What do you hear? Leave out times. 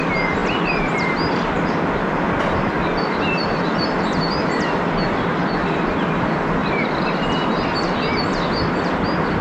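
Outdoor ambience: small birds chirping again and again with short, quick high calls over a steady rushing background noise.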